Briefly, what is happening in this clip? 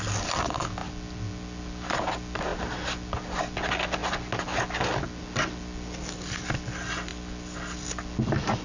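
Intermittent handling of thick double-sided tape and cardstock: short snips, rustles and taps come and go.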